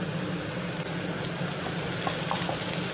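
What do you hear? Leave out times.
Diced carrots, green beans and onion frying in mustard oil in a nonstick pan: a steady sizzle.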